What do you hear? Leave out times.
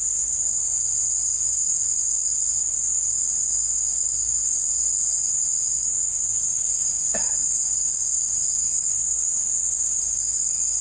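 Loud, steady, high-pitched shrilling of a chorus of insects.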